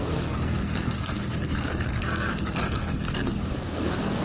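Steady background hiss with faint scattered clicks and rustles of fishing tackle being handled close to the microphone.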